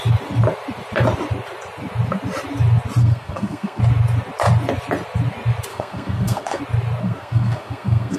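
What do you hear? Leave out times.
Hand screwdriver driving a screw through a plastic bottle cap into soft wood: irregular faint clicks and light knocks of the driver, screw and plastic, a few sharper ones scattered through.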